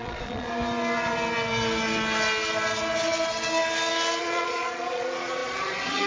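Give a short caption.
Formula One race car engine at high revs.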